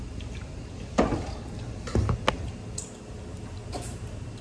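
A few sharp clinks and knocks of a spoon and fork against a ceramic plate during eating, about five spread over the few seconds, some with a dull thud from the table, over a low steady hum.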